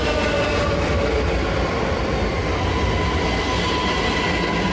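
ÖBB passenger train rolling alongside the platform as it pulls in, with a steady rumble of wheels on rail and faint high squealing tones from the wheels and brakes.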